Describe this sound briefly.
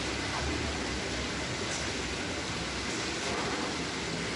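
Steady rush of water pouring and splashing into lobster holding tanks, with a few faint knocks.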